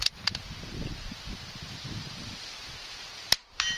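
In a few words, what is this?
rifle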